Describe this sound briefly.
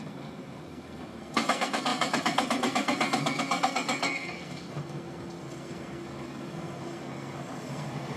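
Heavy demolition machinery with diesel engines running steadily.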